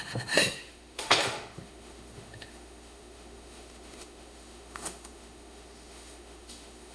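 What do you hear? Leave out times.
Table knife sawing through a sandwich.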